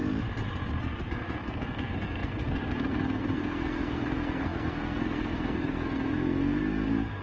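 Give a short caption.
Trail motorcycle's engine running on the move, its pitch shifting with throttle and gear changes.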